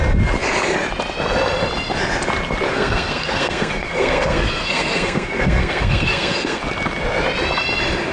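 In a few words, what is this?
animal call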